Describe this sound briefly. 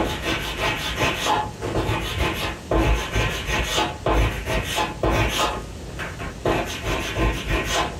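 Pastel pencil scratching across textured Pastelmat paper in a run of short, quick strokes, laying in fur.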